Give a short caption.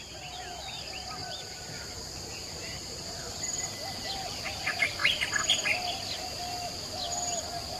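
Natural soundscape of birds calling and trilling over a steady high-pitched insect drone.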